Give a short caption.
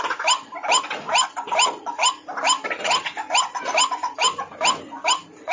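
White-breasted waterhen (ruak-ruak) calling.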